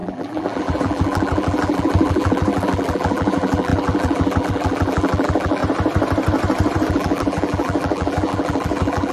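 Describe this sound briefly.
Domestic sewing machine stitching in free-motion quilting: a rapid, even run of needle strokes.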